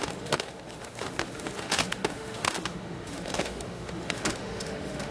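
Plastic Blu-ray and DVD cases clacking against each other in irregular sharp clicks, a couple a second, as a hand flips through them in a bin.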